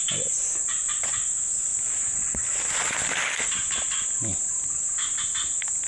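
Forest insects keep up a steady high-pitched drone with repeated trains of chirps. A sharp click comes a little before the middle, followed by a brief, louder rustle.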